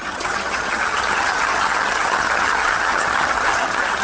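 A large audience applauding, the clapping building up over the first second and then holding steady.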